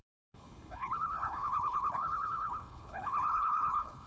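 Common loons giving their tremolo call: rapidly quavering, laughing notes around one pitch, several birds overlapping. The calls come in bouts starting about a second in, with short breaks between them.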